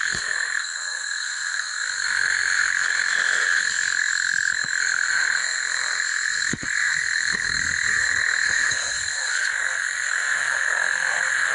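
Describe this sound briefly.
A dense chorus of frogs calling, a steady, unbroken din of overlapping calls with many quick pulsed calls repeating beneath it.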